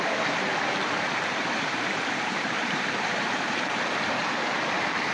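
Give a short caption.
Shallow rocky stream rushing steadily over and between boulders.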